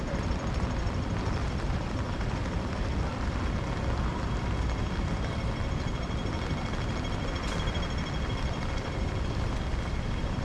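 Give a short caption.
Steady city-street ambience in stormy weather: a dense, even hiss of wind and rain mixed with traffic, heaviest in the low end.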